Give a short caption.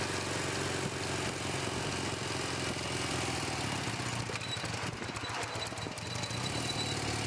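1981 BMW R65's air-cooled flat-twin engine running under way, with a steady wind hiss over the microphone.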